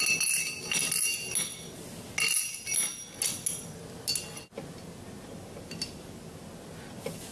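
Steel cylinder bolts clinking against each other in the hand and against the steel pump housing as they are installed: a run of light metallic clinks with a short ringing tone, dying away about four and a half seconds in to a few faint ticks.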